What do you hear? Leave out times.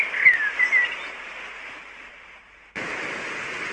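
Bird ambience: a steady hiss with small birds chirping in three short bouts.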